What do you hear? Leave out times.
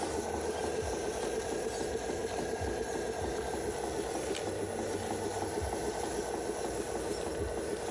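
Radio-controlled model truck's electric drive motor and gearbox running steadily with a whine and gear rattle as it hauls a trailer load of soil.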